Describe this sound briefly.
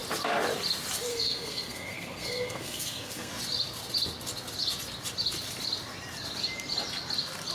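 Birds chirping in short repeated bursts, with small sharp metallic clicks as nuts are fitted by hand onto the studs of a VW Beetle gearbox cover.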